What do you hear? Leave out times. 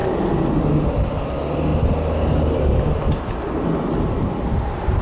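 Ecotric 20-inch 48V fat-tire e-bike riding: a steady hum with wind noise on the microphone.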